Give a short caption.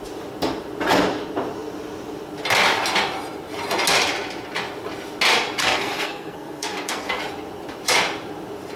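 Oven door and metal baking tray: a series of clunks and clatters, about eight in all, as the tray of cinnamon rolls is slid onto the oven rack and the oven door is opened and shut.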